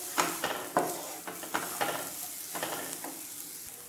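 Wooden spatula stirring and scraping onion and spice masala around a nonstick kadai, about six strokes over the first three seconds, over the steady sizzle of the masala frying in oil. The strokes stop near the end and only a fainter sizzle is left.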